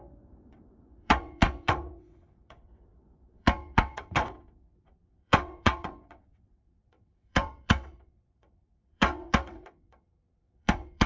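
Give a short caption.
Body hammer striking the head of a nail held in hemostats, denting rivet heads into a thin tin sheet on a small anvil.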